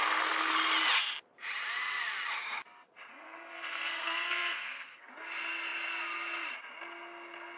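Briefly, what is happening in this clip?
Huina 580 RC excavator's electric arm motors whining in a string of about eight short runs, each rising in pitch as it starts and dropping as it stops, as the ripper tooth is worked through soil.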